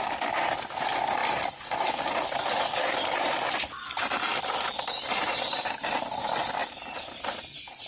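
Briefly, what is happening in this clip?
Plastic toy motorbike pushed by hand over brick.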